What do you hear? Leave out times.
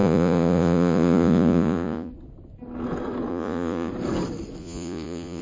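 Electric motor and gearbox of a 1/12-scale MN86K G500 RC car running steadily with a whine while it drives off-road.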